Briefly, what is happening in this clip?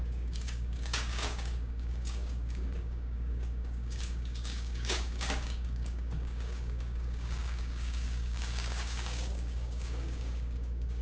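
Trading-card pack wrappers being torn open and crinkled while cards are handled.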